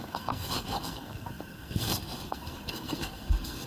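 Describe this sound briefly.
Scattered scratching, rustling and sharp clicks, close to the microphone, as kittens scrabble among felt boots and the camera is handled.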